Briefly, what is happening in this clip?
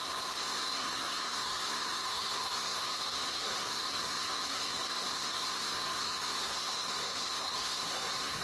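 Sawmill band saw ripping a squared teak beam lengthwise: a loud, steady cutting noise with a continuous high-pitched whine from the blade.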